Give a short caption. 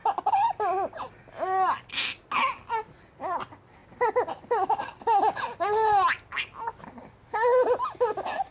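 A baby laughing in a long run of short high peals, each rising and falling in pitch, mixed with babbling.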